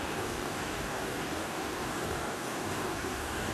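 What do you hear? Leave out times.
Very heavy monsoon rain pouring down steadily, a loud, even rush of water with no breaks.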